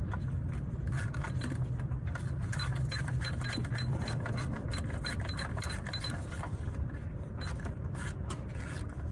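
Small clicks and scrapes of a bolt being started by hand into the lower timing cover of a Toyota 2UZ-FE V8, with a run of faint even ticks, about four a second, through the middle. A low steady hum lies underneath.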